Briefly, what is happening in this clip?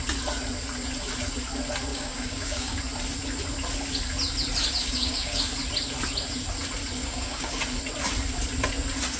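Water running and splashing, with a few light knocks.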